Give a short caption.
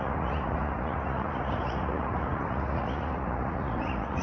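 Yellow-billed magpies calling, short calls repeated again and again, over a steady background hiss.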